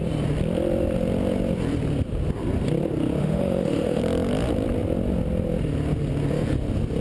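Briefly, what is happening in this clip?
Dirt bike engine heard close up from a helmet-mounted camera, running hard under load, its pitch rising and falling again and again with throttle and gear changes.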